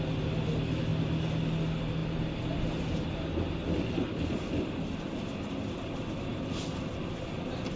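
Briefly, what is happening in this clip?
Ikarus 280 articulated bus's Rába D10 six-cylinder diesel engine running as the bus is driven, with whine from its ZF 4HP 500 automatic gearbox gliding slowly in pitch over a steady rumble.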